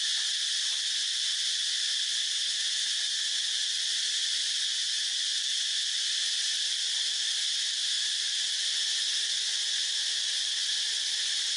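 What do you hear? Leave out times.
Insect chorus in a dry forest: a steady, high-pitched shrill drone that holds an even level without pause.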